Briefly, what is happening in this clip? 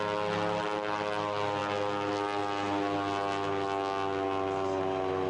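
Super Chipmunk aerobatic monoplane's piston engine and propeller running steadily in a fly-by, the pitch sinking slowly as it passes.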